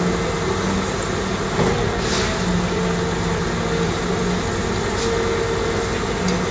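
Stadler FLIRT electric multiple unit approaching through a station: a steady rumble with a low electric hum that fades in and out.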